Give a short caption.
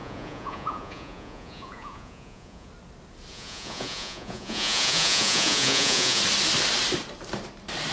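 A few faint short chirps.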